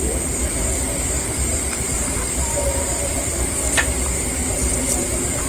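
Steady outdoor ambient noise: a constant high-pitched hiss over a low rumble, with a single brief click about three and a half seconds in.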